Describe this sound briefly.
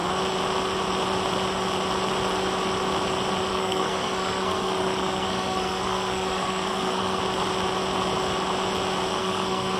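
Onboard audio of a Bixler 1.1 FPV plane in flight: its Turnigy 2826-6 brushless electric motor spins an 8x3.4 propeller with a steady hum at a few fixed pitches, over a constant rush of air noise.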